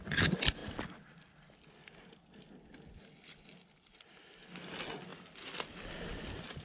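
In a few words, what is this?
footsteps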